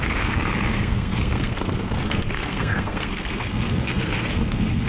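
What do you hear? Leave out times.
Mountain bike riding fast over gravel trail: a steady loud rumble of tyres rolling on gravel and wind on the camera microphone, with frequent knocks and rattles as the bike goes over bumps.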